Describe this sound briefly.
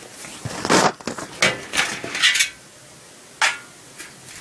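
Hands working the rear screw and sheet-metal case of a Dell PowerEdge 850 1U rack server: a long run of small clicks and scrapes.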